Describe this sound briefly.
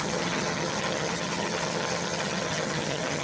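Tractor-mounted reaper cutting standing wheat: its reciprocating cutter-bar knife and drive run together with the tractor engine in a steady, loud mechanical chatter.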